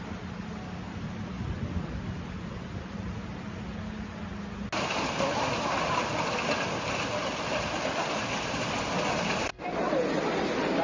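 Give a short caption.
Steady rushing noise of heavy rain and floodwater.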